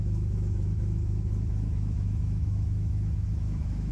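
1938 SS Jaguar 3½ Litre's straight-six engine running steadily at an even, unchanging speed.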